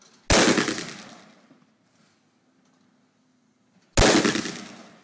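Two shots from a .50 Action Express Desert Eagle pistol, about three and a half seconds apart, each very loud and sharp and ringing out over about a second.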